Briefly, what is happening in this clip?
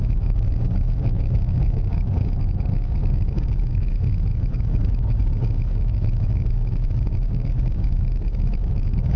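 Car engine and tyre noise, a steady low rumble heard from inside the cabin while driving, with faint rises and falls in engine pitch.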